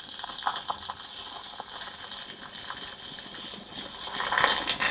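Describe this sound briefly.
Raisins tipped into a glass bowl, briefly setting it ringing.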